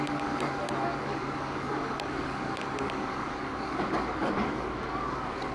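KRL Commuterline electric train running, heard from inside the passenger car: a steady rumble with a low hum, and several sharp clicks in the first half.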